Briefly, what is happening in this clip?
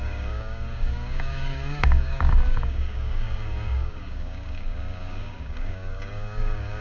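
Scooter engine revving up and down as it rides over rough trail ground.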